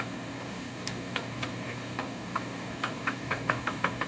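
Light metallic clicks of a soldering iron tip working against a metal battery-terminal clip on a circuit board while its solder is melted. The clicks are sparse at first and come faster and louder toward the end, about four a second.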